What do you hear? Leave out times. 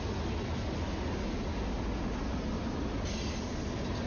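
Freight cars of a passing CSX manifest train, tank cars and covered hoppers, rolling by close at hand: a steady loud rumble of steel wheels on rail, with high-pitched wheel squeal rising and fading several times.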